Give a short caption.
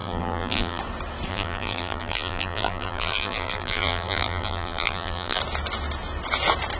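Trading cards being handled: a run of light rustles and flicks as the cards are shuffled through.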